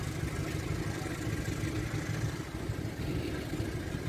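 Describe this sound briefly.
Container freight train wagons rolling past on the rails, a steady rumble and clatter of wheels on track.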